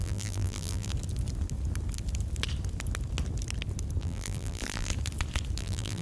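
Irregular crackling and popping of a burning candle wick, with a quick run of pops about five seconds in, over a low steady hum.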